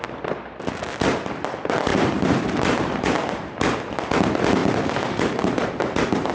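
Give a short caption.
Fireworks and firecrackers going off continuously: a dense, unbroken run of bangs and crackles.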